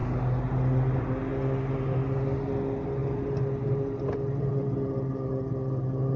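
A 7½-inch gauge ride-on locomotive running at a steady speed along the track: an even drone with a few constant tones over a rumble.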